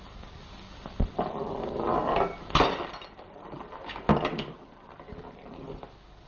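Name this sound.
film soundtrack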